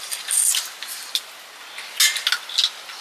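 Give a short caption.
Someone eating dhido (millet porridge) with chicken curry: short wet smacks and clicks of chewing, scattered irregularly, over a faint hiss.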